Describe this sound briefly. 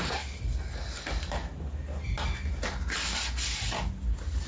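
Soft rustling and scraping of a small cardboard box being handled and its inner box slid out of the outer sleeve, with a few light taps.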